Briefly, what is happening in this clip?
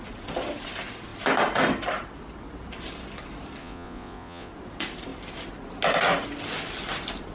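Clear plastic wrapping being crinkled and torn open by hand in a series of short, crackly bursts.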